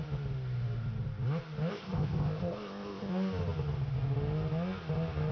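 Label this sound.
snowmobile engine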